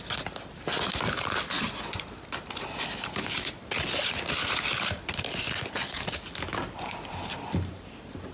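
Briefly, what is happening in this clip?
Banknotes and a paper envelope rustling and crinkling as cash is handled and slid into the envelope.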